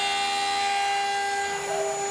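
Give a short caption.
CNC router spindle whining steadily while a 90-degree V-bit chamfers the tip of a turned wooden cane blank.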